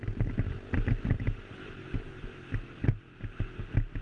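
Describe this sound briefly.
Dirt bike engine being ridden over rough terrain, revving up and easing off again and again as the throttle opens and closes. Frequent knocks and wind hit the helmet-mounted microphone.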